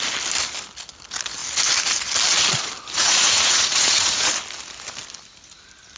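Dry forest leaf litter rustling and crackling in several short bursts, the loudest a little past halfway, fading near the end.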